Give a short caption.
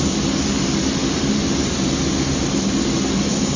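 Spray gun hissing with compressed air as it lays clear coat, in passes that swell and ease, over the steady low drone of the paint booth's ventilation.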